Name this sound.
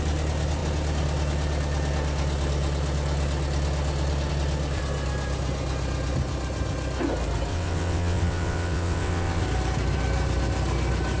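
tractor engine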